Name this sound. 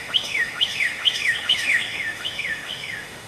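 bird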